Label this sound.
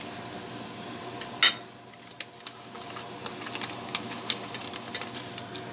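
utensil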